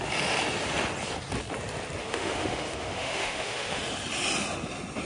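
Wind buffeting the microphone: a steady rushing noise with an unsteady low rumble.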